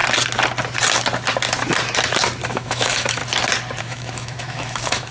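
Brown paper candy bag being worked open by hand: a run of sharp crinkling and rustling crackles in clusters, thinning out over the last second or two.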